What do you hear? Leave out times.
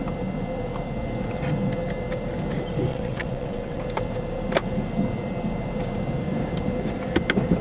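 Steady wind rumble with a faint constant hum underneath, broken by a few sharp clicks or knocks.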